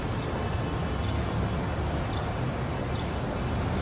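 Steady city street traffic noise: a continuous wash of passing cars and trucks.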